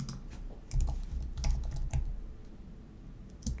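Typing on a computer keyboard: a quick, uneven run of faint key clicks.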